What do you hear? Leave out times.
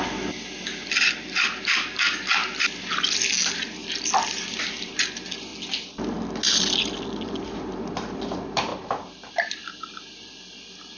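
Kitchen food-prep handling sounds: a string of light clicks, taps and clinks of utensils and dishes.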